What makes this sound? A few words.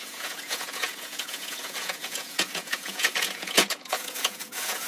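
plastic bag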